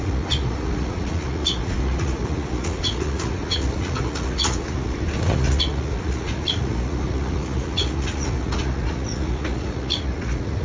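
Finches giving short, high peeping chirps at irregular intervals of about a second, with light splashing of shallow water as they bathe, over a steady low hum.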